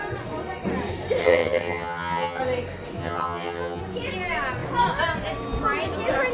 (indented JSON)
{
  "title": "neoscenes: Into The Wind shop",
  "date": "2011-09-09 19:20:00",
  "latitude": "40.02",
  "longitude": "-105.28",
  "altitude": "1630",
  "timezone": "America/Denver"
}